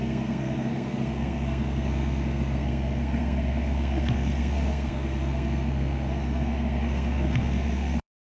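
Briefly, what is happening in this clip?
Kubota KX121-3 mini excavator's diesel engine running steadily.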